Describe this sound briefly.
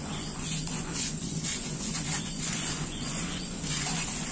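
Hands scooping and crumbling dry sand-and-cement powder in a metal pan: gritty crunching and sifting with many small crackles as the grit falls and is squeezed.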